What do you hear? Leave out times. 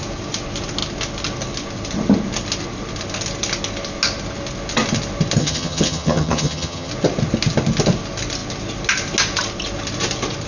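Cooking utensils clinking, knocking and scraping against a pot and containers, on and off in several busy stretches with quieter gaps between.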